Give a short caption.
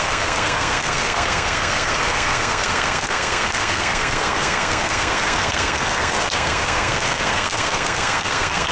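Heavy rain falling steadily: a dense, even hiss with scattered sharp drop hits.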